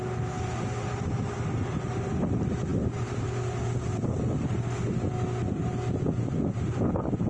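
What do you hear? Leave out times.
A large diesel engine running steadily with a low drone, with gusty wind buffeting the microphone.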